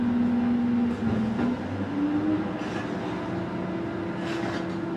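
Excavator diesel engine running, its pitch stepping up around two seconds in and holding higher, with two brief hisses near the middle and the end.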